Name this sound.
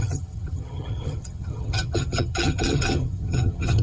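ratchet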